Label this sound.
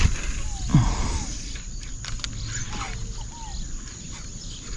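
birds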